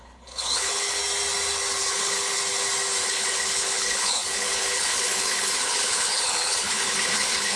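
DeWalt 18V XR brushless cordless drill running steadily under load, drilling a tapping-size hole for an M5 thread into the milling machine's carriage. It starts about half a second in, with a brief dip about halfway through.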